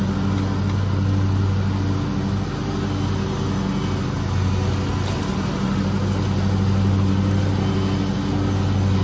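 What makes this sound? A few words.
lawn mower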